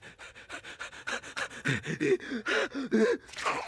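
A man's voice panting fast in excitement, about six short breaths a second, getting louder and more voiced as it goes, then one longer breathy exhale near the end.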